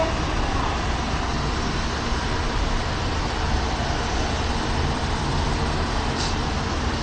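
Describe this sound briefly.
Steady hiss of small hail and rain falling, over a low rumble from idling emergency vehicles and traffic.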